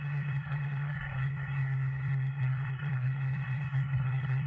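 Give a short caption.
Kawasaki W800's air-cooled parallel-twin engine running steadily at an unchanging pitch under light throttle, heard close up from the bike itself.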